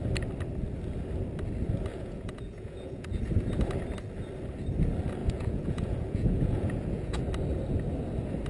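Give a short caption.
24-inch UMF Hardy Steel 2 bike ridden around an asphalt pumptrack: a low rumble of tyres rolling on asphalt mixed with wind buffeting the microphone, swelling and easing, with scattered sharp clicks.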